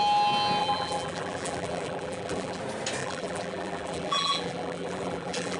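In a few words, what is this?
bus chime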